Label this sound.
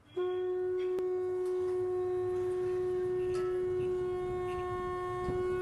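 horn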